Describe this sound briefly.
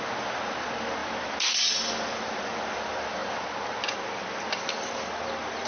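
A single shot from an FX Bobcat .22 PCP air rifle.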